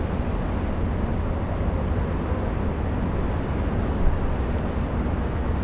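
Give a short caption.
Steady low rumble of a large container ship passing close by, with wind and water and a faint steady hum.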